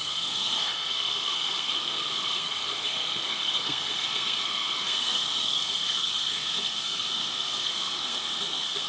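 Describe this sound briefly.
Large band saw running and ripping a slab of banyan wood.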